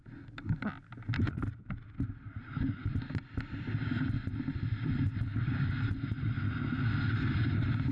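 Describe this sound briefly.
Dog sled running over packed snow: the runners scrape and hiss while the sled frame knocks and rattles.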